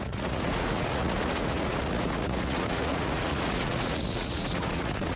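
Loud, steady rushing noise, overloading the recording and spread evenly across all pitches, that cuts off abruptly about four and a half seconds in.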